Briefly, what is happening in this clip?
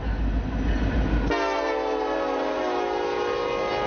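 Horn on the lead Norfolk Southern SD70ACe locomotive, sounding several tones at once in two blasts.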